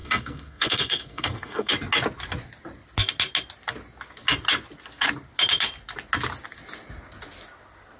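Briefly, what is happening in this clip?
Repeated bursts of sharp metallic clicks and knocks from hand work on a manual gearbox being fitted to a car engine, with short pauses between the bursts.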